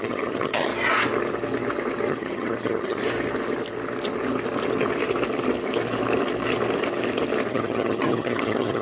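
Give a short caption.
Chicken simmering in sauce in an aluminium pot, bubbling steadily.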